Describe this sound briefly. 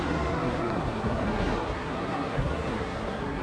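Surf washing over rocks and sand, with wind buffeting the microphone.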